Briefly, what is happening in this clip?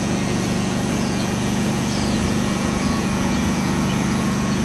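Quadcopter drone's motors and propellers humming steadily in flight.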